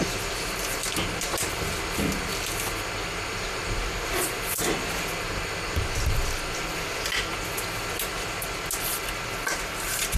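Scattered light clicks and taps from handling trading cards and their packaging, a handful of separate knocks with a low bump near the end, over a quiet room hum.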